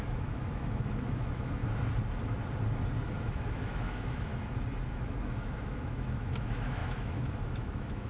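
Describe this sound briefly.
Car driving at steady speed, heard from inside the cabin: a steady, loud low rumble of engine and tyre road noise.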